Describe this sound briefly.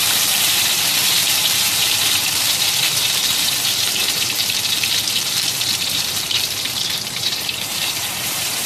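Egg-and-cocoa-soaked bread slices sizzling in hot desi ghee on a flat iron tawa.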